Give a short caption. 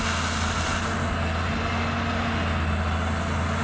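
Caterpillar 320 hydraulic excavator's diesel engine running steadily under load while it digs, with a few sharp knocks from the bucket and boom scattered through.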